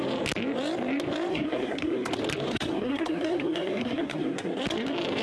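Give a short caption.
Several Nissan GT-R twin-turbo V6 engines revving at the same time, their pitches rising and falling over one another without a break, with frequent sharp exhaust crackles.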